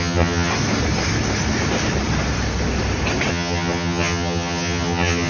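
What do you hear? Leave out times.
Passenger train coach running on the rails, heard from its open window.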